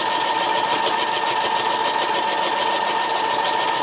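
Brother electric sewing machine running steadily at constant speed, stitching through quilt layers with a walking foot: a steady motor whine with the rapid, even ticking of the needle.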